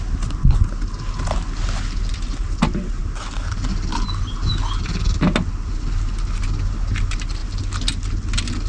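Knife cutting and coring green bell peppers by hand: scattered crisp cuts and light knocks against a metal tray, with a louder thump about half a second in.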